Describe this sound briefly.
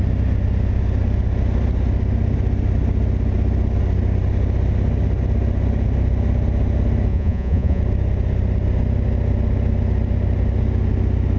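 Single-engine Mooney's piston engine and propeller running steadily, heard from inside the cockpit.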